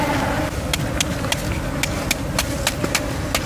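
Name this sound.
knife chopping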